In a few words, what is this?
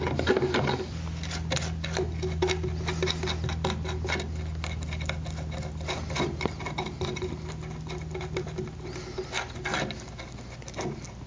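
mallet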